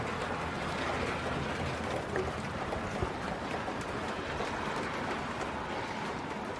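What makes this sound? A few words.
ambient noise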